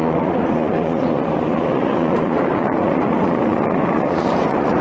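Helicopter flying, a steady drone of rotor and engine with no breaks.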